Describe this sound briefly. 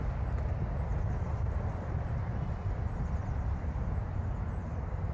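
An insect chirping.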